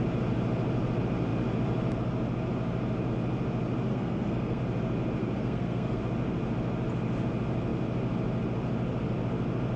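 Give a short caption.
Freightliner rollback tow truck's diesel engine idling steadily, picked up close from a camera on the cab door, with a thin steady high whine on top.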